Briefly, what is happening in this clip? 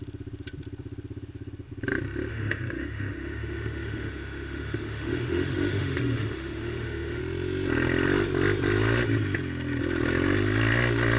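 Sport quad (ATV) engine idling.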